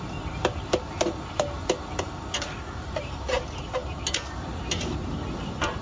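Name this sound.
wok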